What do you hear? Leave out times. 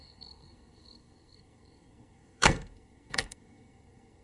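Sparse horror-film sound.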